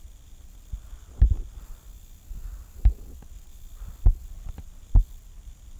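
Four short, dull thumps a second or so apart, fingertip taps on a tablet touchscreen, over a faint steady hum.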